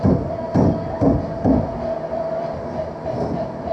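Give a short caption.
Metal work on a steel roll cage joint.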